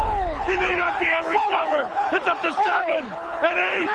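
Excited male voices talking fast over each other, boxing commentary at a knockdown, with wide up-and-down swings in pitch.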